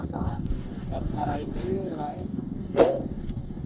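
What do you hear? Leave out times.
Dirt bike engines idling steadily under people talking.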